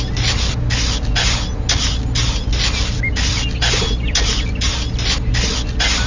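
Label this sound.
trowel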